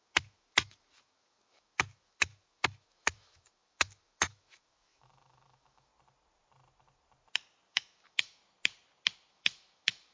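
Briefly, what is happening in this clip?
Wooden tarp stakes being driven into the forest floor with the back of a hatchet.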